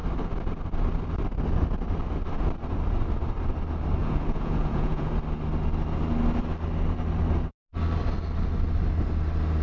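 Can-Am Spyder engine running at road speed, a steady low drone with road and air noise. The engine note shifts about four seconds in, and the sound drops out for a moment near the end.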